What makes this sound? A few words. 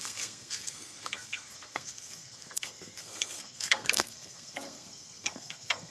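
spanner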